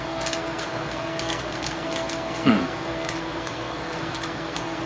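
Light clicks and ticks of a plastic phone clamp being turned and adjusted on top of a tripod, over a steady background hum. About halfway through, a brief sound falls sharply in pitch.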